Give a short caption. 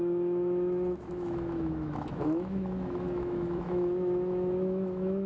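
Toyota Echo's 1.5-litre four-cylinder engine heard from inside the cabin, working hard on track.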